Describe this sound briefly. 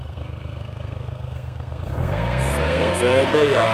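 Timberjack 225 cable skidder's diesel engine idling steadily.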